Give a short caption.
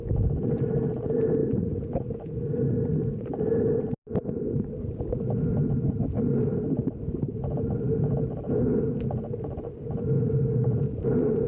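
Underwater sound picked up by a snorkeler's camera among a pod of spinner dolphins: a dense, steady low rumble of water moving around the camera.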